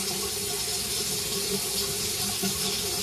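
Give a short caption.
Bathroom sink tap running steadily into the basin: an even water hiss.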